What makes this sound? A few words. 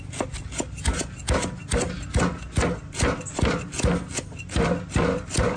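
food chopping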